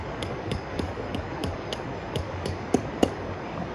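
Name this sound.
river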